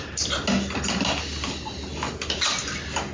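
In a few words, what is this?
water bottle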